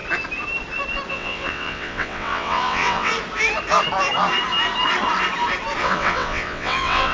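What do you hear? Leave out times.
Many waterfowl honking and calling over one another, some calls drawn out and high.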